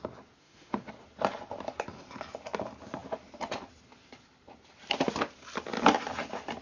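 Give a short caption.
A clear plastic food container and a plastic cutting board clicking, knocking and scraping against each other as the board is laid over the container and the two are turned upside down to turn out a set dessert.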